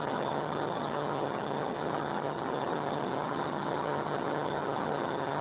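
Steady road, tyre and wind noise of a police patrol car travelling at about 125 mph on an interstate, with the engine's drone underneath.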